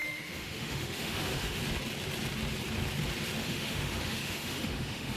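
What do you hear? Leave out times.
Heavy storm rain beating on a car's windshield and body, with a steady low rumble underneath.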